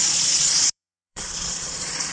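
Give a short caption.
Chopped tomato, bell pepper, onion and garlic sizzling as they fry in oil in a pan.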